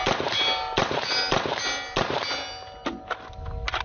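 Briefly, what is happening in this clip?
AR-15 rifle fired in about five rapid strings of shots, the hits ringing steel targets, which keep ringing in the pauses between strings. The rifle is cycling reliably, without a malfunction.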